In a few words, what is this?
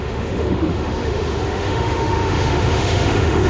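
freight train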